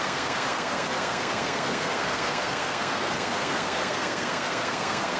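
Steady rushing of a stream of water, an even noise with no break or change.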